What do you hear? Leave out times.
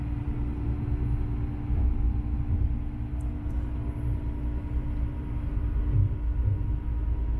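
Diesel railcar pulling away from a station, its engine running under load with a heavy low rumble and a steady hum, heard from inside the cab.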